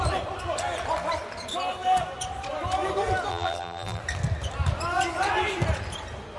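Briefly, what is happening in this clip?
Volleyball rally in an arena: the ball is struck and hits the floor again and again, with sharp slaps and thuds that echo around the hall. Shouting voices run through the rally.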